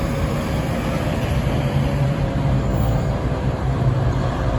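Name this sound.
fire engine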